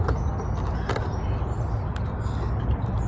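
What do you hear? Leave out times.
Steady low outdoor rumble, with a few light scattered clicks from a plastic action figure being handled and posed.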